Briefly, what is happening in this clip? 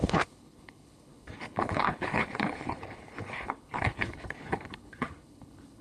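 Handling noise while dog treats are fetched.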